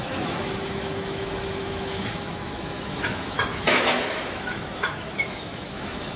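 Plastic injection moulding machine running with a steady mechanical hum as its pipe-fitting mould cycles. About three and a half seconds in there is a short loud clatter as the moulded plastic fittings are ejected and drop, with a few lighter clicks around it.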